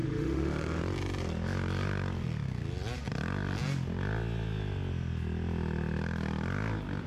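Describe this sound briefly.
Dirt bike engines running at low revs as the bikes are worked up a steep muddy climb.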